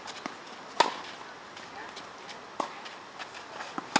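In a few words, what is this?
tennis ball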